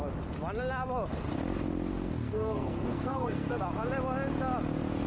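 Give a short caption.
Dirt bike engine running under way.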